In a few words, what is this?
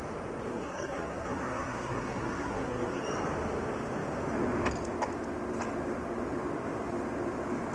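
vehicle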